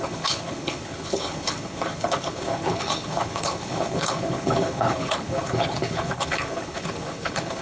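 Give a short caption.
Close-miked eating of deep-fried puri with chole masala.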